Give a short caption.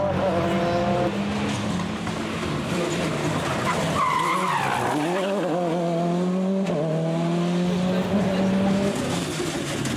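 1998 Toyota Corolla WRC's turbocharged 2.0-litre four-cylinder engine.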